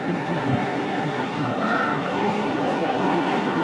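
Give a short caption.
São Paulo Metro train pulling out of an underground platform.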